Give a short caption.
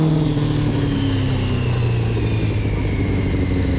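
Motorcycle engine revving up and dropping back again and again as the throttle is opened to lift the front wheel for wheelies.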